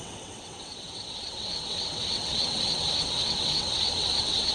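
Chorus of night insects trilling steadily at a high pitch, coming in about a second in and growing a little louder.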